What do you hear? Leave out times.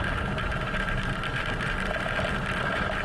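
Suzuki Burgman 650 maxi-scooter's parallel-twin engine running as it rides along, with road and wind noise.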